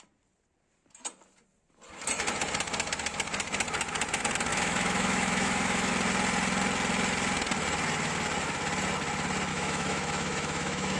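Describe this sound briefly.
Lifan single-cylinder petrol engine on a mini-tractor, running with its air filter removed.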